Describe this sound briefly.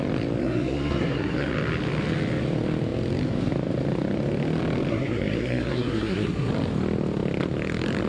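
Supermoto race bike engines.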